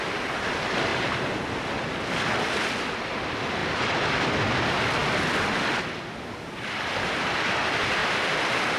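Ocean surf breaking and washing up a sandy beach, a steady rush that swells and ebbs; the biggest surge comes about halfway through, then drops away briefly before building again.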